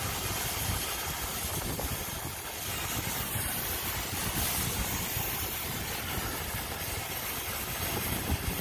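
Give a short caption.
Brazing torch flame hissing steadily at a copper joint on a refrigeration compressor, over a steady low rumble.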